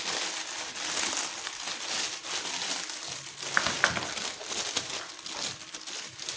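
Clear plastic packaging bag crinkling as hands open it and pull out the parts inside, with a couple of sharp crackles about four seconds in.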